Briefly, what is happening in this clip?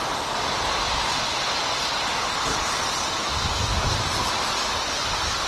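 The dense, steady din of a huge flock of white-cheeked starlings calling together as they swirl over the trees and settle to roost.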